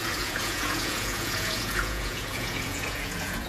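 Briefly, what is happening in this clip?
Floor-standing western toilet being test-flushed from its push-button cistern.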